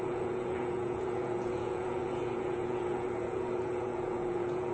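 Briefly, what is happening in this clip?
Steady machine hum, like a running ventilation fan, with one constant tone over a low haze of noise.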